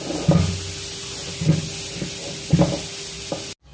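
Several soft, dull knocks of raw potatoes being picked up and set down on a wooden chopping board, over a faint steady hum. The sound cuts off suddenly near the end.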